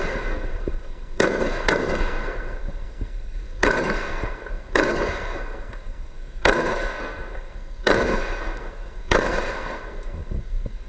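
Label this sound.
pistol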